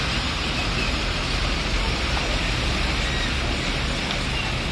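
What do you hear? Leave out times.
Heavy trucks running in slow traffic on a muddy road: a steady engine and traffic noise, deepest at the low end, with no distinct single events.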